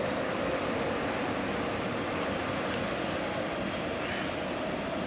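A train running steadily, a continuous rushing rumble with a low drone.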